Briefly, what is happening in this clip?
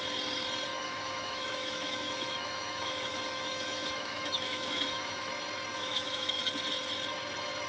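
Manual metal lathe running steadily while a boring cut roughs out the centre hole of a large disc blank, with a higher cutting hiss that comes and goes.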